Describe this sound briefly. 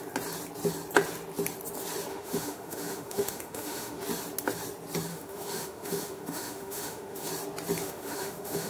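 Black sesame seeds being dry-roasted and stirred in a pan: a continuous scraping and rustling through the seeds, with many small sharp crackles as the seeds begin to pop. A steady low hum runs underneath.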